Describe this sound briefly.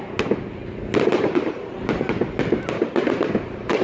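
Fireworks display: aerial shells bursting, with many sharp bangs and crackles at irregular intervals, some coming in quick clusters.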